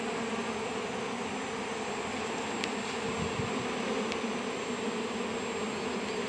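Honey bees from an open hive buzzing in a steady, unbroken hum.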